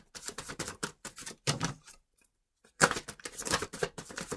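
Tarot deck being shuffled by hand, a rapid patter of card edges flicking against each other, in two runs of about two seconds with a short pause between.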